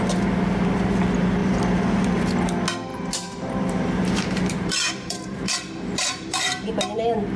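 Metal spatula scraping food out of a frying pan onto a plate, then knocking against the pan in a quick run of sharp clinks, over a steady low hum. The sound cuts off suddenly near the end.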